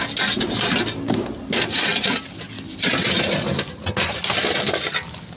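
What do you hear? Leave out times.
Steel shovel scraping and digging through broken concrete rubble, with irregular scrapes, knocks and clinks of the chunks as debris is cleared out of an opened concrete tomb niche.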